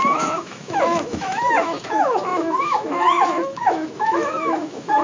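A litter of newborn red Doberman pinscher puppies squeaking and whimpering: many short, thin cries that rise and fall in pitch and overlap one another.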